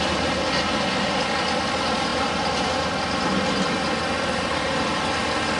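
Diesel engines idling steadily: the hitched pulling truck and the tractors moving around the sled.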